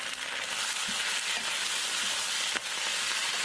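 Beef, onion and green onion sizzling steadily in hot oil in a wok as they are stirred and tossed with a wooden spatula, with one sharp click about two and a half seconds in.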